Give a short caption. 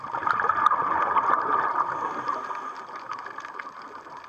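Scuba diver's exhaled bubbles rushing from the regulator, heard underwater.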